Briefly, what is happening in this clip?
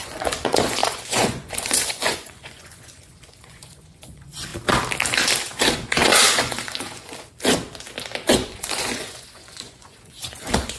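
Thick glossy slime mixed with clay being squeezed, stretched and folded by hand: wet squishing with crackles and pops of trapped air.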